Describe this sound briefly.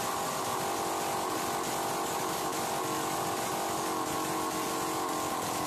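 Two-stroke '6200' petrol chainsaw engine running steadily at a fast idle with its silencer removed, while the carburetor's upper adjusting screw is loosened to bring down the racing idle.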